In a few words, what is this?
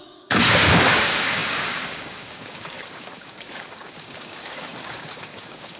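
swimmer splashing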